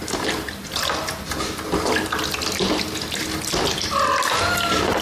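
Water splashing in a plastic basin as a kitten is washed by hand, with a kitten meowing once about four seconds in.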